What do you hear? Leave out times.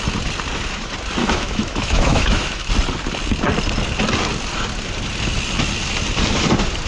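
Nukeproof Mega full-suspension mountain bike descending a dirt forest trail: tyres rolling over the dirt with a low rumble of wind on the microphone, and frequent sharp clicks and knocks from the bike rattling over roots and bumps.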